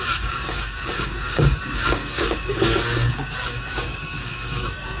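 Electric nail drill (e-file) running faintly with a steady hum, its fine bit set to forward rotation working around the cuticle of a gel-polished nail to flick dead skin away. A few light ticks sound as the bit touches the nail edge.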